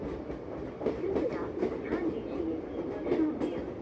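A passenger train's coaches rolling past a platform without stopping: a steady rumble with the clickety-clack of wheels over rail joints.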